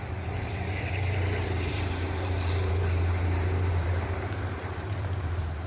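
A low engine drone, steady in pitch, swelling to its loudest in the middle and easing off toward the end, with the rustle of a nylon bag as a folded camping chair is pushed into it.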